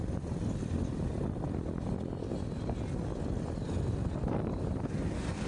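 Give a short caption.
Wind rumbling on the microphone over the road noise of a moving vehicle, steady throughout.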